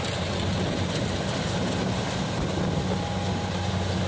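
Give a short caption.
Kubota DC70 combine harvester running as it cuts standing rice.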